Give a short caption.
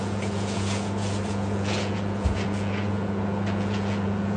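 A cat chewing corn kernels.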